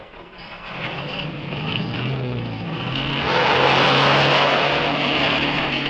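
A Mercedes-Benz fintail saloon's engine running and pulling away. It starts with a sharp knock, its pitch rises about two seconds in, and it grows loudest in the middle before dropping away near the end.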